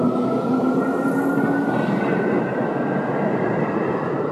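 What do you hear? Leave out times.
Seibu 2000 series electric train accelerating, its traction motors whining in several tones that rise steadily in pitch, over wheel and rail rumble.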